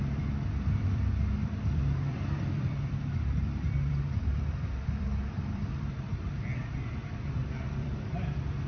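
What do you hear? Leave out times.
A steady low mechanical hum, with scattered voices from a crowd.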